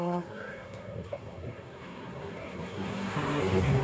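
A motor vehicle's engine running as it passes close by, a low steady hum that grows louder through the second half. Near the start there is a short high gliding call.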